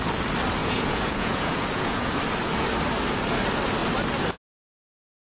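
Steady, loud rushing noise of a tractor driving on a road, its engine running under wind on the microphone. It cuts off suddenly into silence about four seconds in.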